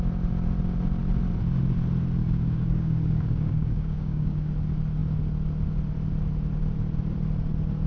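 Kawasaki Vulcan 650 S parallel-twin engine running at cruise through an aftermarket exhaust, with wind noise. The engine note shifts about one and a half seconds in, then holds steady.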